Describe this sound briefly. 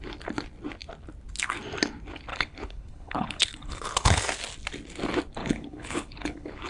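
Close-miked eating of cookie choux, cream puffs with a crisp cookie crust and soft cream filling: crunchy bites and wet chewing, with a few louder crunches spread through.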